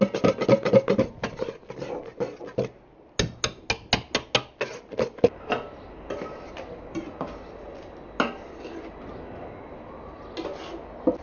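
Wire whisk clinking against a stainless steel mixing bowl while sponge batter is mixed. Two quick runs of clinks, about four a second, come in the first half, followed by scattered lighter taps.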